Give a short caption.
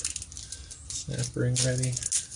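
Clear plastic parts bag crinkling and rustling as hands rummage through it for small brake rebuild-kit parts.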